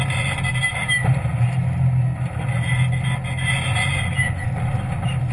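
Jeep engine running steadily at low speed under load as it crawls up a rocky off-road trail, heard from a camera mounted on its hood.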